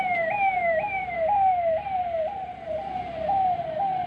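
Vehicle siren wailing in a fast repeating pattern: the tone jumps up and slides down again about twice a second.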